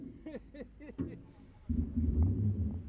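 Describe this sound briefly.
Two-stroke chainsaw revving in three long bursts as it cuts through a standing tree trunk, its pitch sagging and recovering under load. After the cut it goes quieter, with scattered knocks and rustling.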